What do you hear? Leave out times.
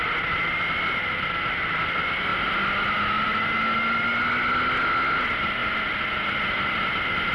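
Onboard sound of a Yamaha XJR motorcycle's air-cooled inline-four running at steady road speed.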